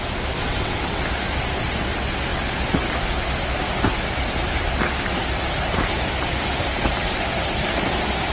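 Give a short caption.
Steady rushing of a stream flowing beside a forest path.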